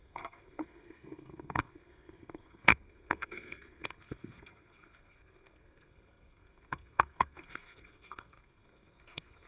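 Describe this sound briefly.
Shallow creek trickling faintly, with scattered sharp snaps and crackles of footsteps on dry leaves and twigs.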